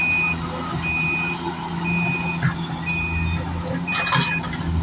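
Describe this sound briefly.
Heavy diesel machinery, the Cat 345 GC excavator at work, running steadily.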